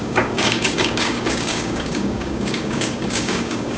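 Irregular light clicks and ticks of hands handling ingredients and utensils at a kitchen counter, over a faint steady hum.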